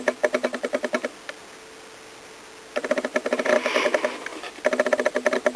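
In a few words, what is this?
cat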